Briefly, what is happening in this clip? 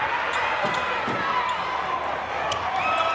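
Basketball game in a crowded gym: a ball dribbling on the hardwood court, with crowd chatter and shouts echoing in the hall.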